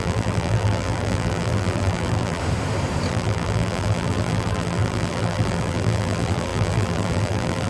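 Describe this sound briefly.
Steady low rumble of an Airbus A320 full flight simulator's cockpit sound: simulated engine and airflow noise, with engine number one shut down after a flameout.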